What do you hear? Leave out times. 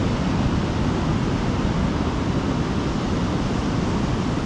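Steady wind noise on the microphone over the wash of ocean surf, a constant low rush with no breaks.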